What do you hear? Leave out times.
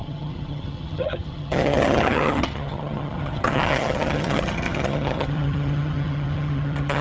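Skateboard wheels rolling loudly over rough asphalt, with sharp clacks from the board's pops and landings.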